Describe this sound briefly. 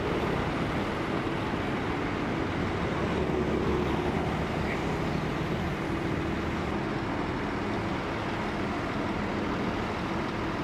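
Scania K410iB coach's rear-mounted diesel engine idling with a steady hum, with street traffic passing.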